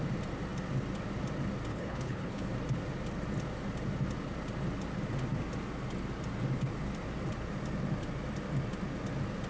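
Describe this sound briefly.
Car cabin noise while driving on a wet road in rain.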